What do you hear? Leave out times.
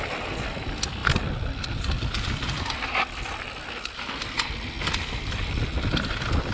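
Mountain bike rolling fast down a gravel trail: wind buffeting the microphone with a steady rumble, tyres crunching over loose gravel, and scattered clicks and rattles from the bike.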